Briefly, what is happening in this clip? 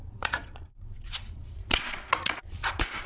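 Dry wooden slats being snapped into kindling.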